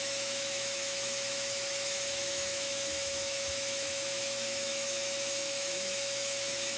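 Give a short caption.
Sandblast cabinet running for glass etching: a steady loud hiss of air and abrasive with a constant whine from the cabinet's dust-collector blower.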